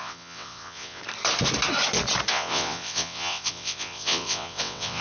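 Rapid clattering and knocking from about a second in, as a pit bull held on a catch pole is pushed into an animal-control truck's dog-box compartment: claws, pole and compartment walls banging.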